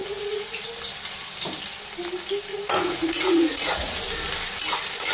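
Chopped onion sizzling in hot oil in a metal kadhai, with a spatula scraping and knocking against the pan several times from about halfway through as the onion is stirred.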